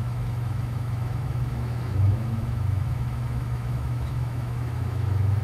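A steady low hum with faint background hiss.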